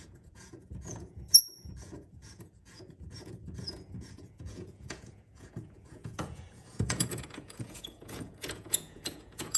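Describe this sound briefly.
Copper pipework and brass fittings beneath a combination boiler being handled and worked loose by hand.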